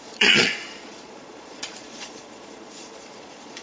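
A man clears his throat once, loudly, about half a second in. After that there is only low room hiss with a few faint clicks.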